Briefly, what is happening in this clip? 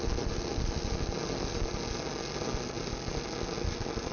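MAG (gas-shielded MIG) welding arc from an EWM Picomig 305 Puls, set to about 131 amps, running a bead along a vertical joint between 5 mm steel plates: a steady, unbroken sizzling crackle of the short arc.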